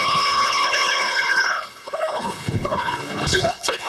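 A person's long, high-pitched yell held at one steady pitch until nearly two seconds in, followed by shorter broken cries and a quick rising whoop near the end.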